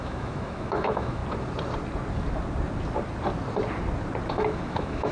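Plastic funnel being handled and fitted into an engine's oil filler neck: scattered light clicks and taps, a pair about a second in and several more in the last two seconds.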